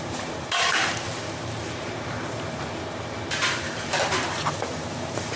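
Kitchen utensils clattering against metal pots and trays, with one sharp clank about half a second in, then a short scrape and a few light knocks.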